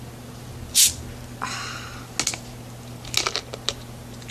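Plastic Coke bottle being twisted open: a sharp hiss of escaping carbonation about a second in, then a softer fizzing hiss and several sharp clicks from the cap and bottle.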